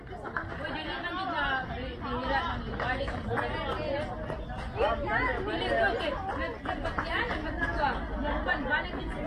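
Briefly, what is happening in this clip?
Several people chatting at once, their voices overlapping, over a low steady rumble.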